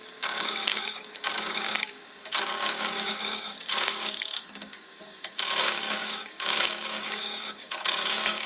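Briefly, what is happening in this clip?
A turning tool cutting a wet cypress blank spinning on a wood lathe: a loud shearing noise in many short passes with brief breaks as the tool comes off the wood, over the steady hum of the lathe.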